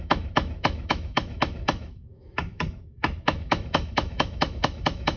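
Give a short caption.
Hammer tapping a Torx bit into a broken steel thumb screw, driving it in to get a grip for backing the screw out.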